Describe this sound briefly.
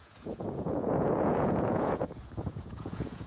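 Wind buffeting the microphone with snow scraping under a snowboard on a groomed piste.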